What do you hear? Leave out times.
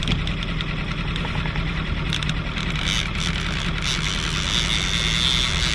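Small outboard motor running steadily at low trolling speed.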